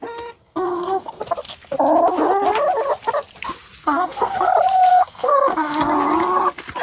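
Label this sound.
chicken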